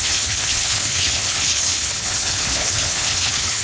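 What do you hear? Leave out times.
Diced turkey sausage, red onion and green bell pepper sizzling in a cast iron skillet, stirred now and then with a silicone spatula.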